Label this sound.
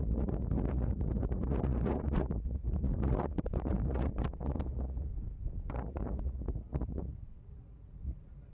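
wind noise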